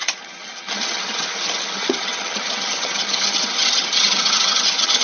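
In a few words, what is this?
sponge scrubbing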